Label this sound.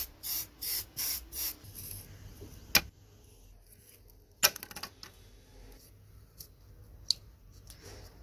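spray can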